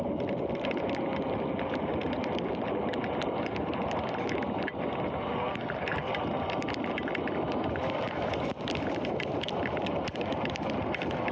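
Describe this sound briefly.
Electric dirt bike ridden at speed on wet pavement in the rain: a steady rush of wind and wet-tyre hiss over a faint motor whine.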